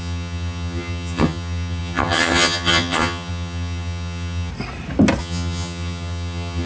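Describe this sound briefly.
Irregular metal clicks and clinks, some in quick little runs, as a steel suspension bracket is snapped into place and its nuts and bolts are fitted by hand.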